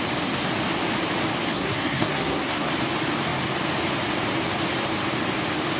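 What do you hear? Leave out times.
Steady, even rushing noise with no separate events, of the kind made by running water.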